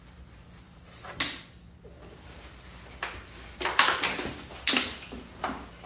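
Kitchen handling noises: a handful of short knocks and rustles as things are picked up and moved around on the counter, the loudest about four seconds in.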